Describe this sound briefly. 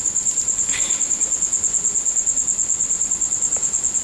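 A cricket trilling steadily: one continuous, high-pitched, finely pulsing trill.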